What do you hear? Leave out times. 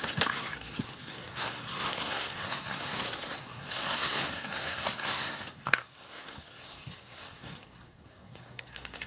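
Fresh banana leaf crinkling and rustling as chopped greens are spooned onto it and it is folded into a parcel.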